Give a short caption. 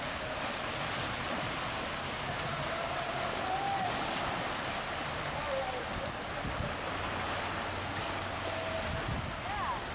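Steady outdoor wind and water noise at the waterfront, with faint voices in the background.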